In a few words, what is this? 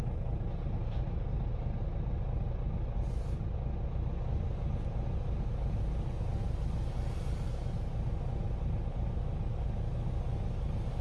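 bus engine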